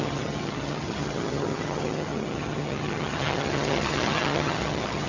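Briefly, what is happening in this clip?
Ocean surf.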